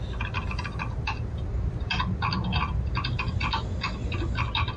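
Typing on a keyboard: quick, irregular key clicks, several a second in short runs, over a low steady hum.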